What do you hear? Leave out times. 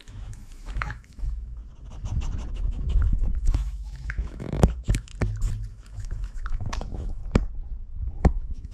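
A chihuahua chewing and crunching a cooked chicken carcass.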